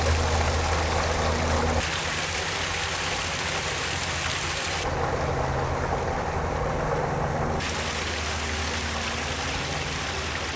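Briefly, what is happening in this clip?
A small waterfall spilling over stone walls into a creek makes a steady rushing, splashing water noise.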